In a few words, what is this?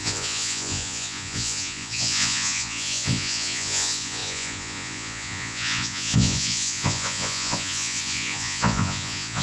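water tap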